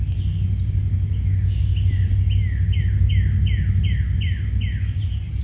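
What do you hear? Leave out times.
Woodland birdsong over a steady low background rumble.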